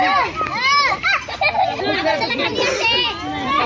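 A group of young children playing together, squealing and shouting excitedly in high, overlapping voices.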